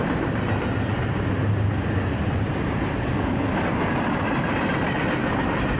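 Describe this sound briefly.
Union Pacific freight train's cars rolling past at speed, a steady rumble of wheels on rail with clickety-clack over the joints.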